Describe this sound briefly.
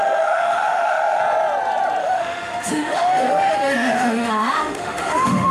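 Crowd cheering and shouting, with many high voices overlapping.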